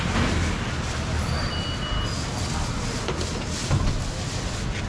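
Busy street-market background noise: a steady low traffic rumble with a hum of distant voices, and two short sharp knocks a little past halfway.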